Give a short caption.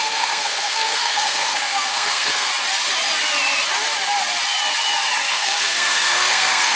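A 14-inch Harbor Freight corded electric chainsaw runs steadily while its chain cuts through a log. The motor's whine wavers a little as the chain works through the wood.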